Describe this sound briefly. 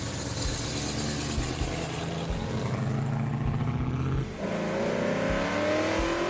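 Rebuilt 289 V8 of a 1967 Ford Mustang with a Magnaflow stainless dual exhaust and cross pipe.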